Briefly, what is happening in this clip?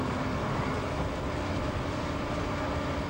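Bus engine running under way, heard from inside the bus, with road noise and body rattle. The engine note shifts up and down in pitch, and a few sharp clicks and knocks come through.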